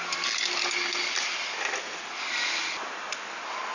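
Small handling clicks and taps, a quick cluster in the first second and a half, then a few single ticks, over a faint steady hum that stops about three seconds in.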